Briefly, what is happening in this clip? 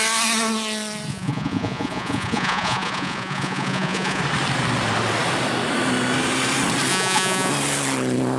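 Turbocharged four-cylinder rally cars at full throttle on a stage, engine pitch climbing and dropping sharply with quick gear shifts as each car passes.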